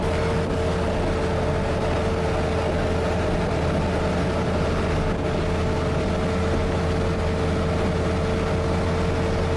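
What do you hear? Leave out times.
Truck engine and road noise heard inside the cab while cruising at steady highway speed: an unchanging drone, a low rumble with a steady mid-pitched tone over it.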